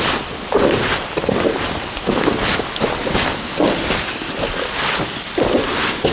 Differdange, Luxembourg - Muddy mine
Walking in a very muddy underground mine. There's a pellicle of calcite, my feetsteps breaks it.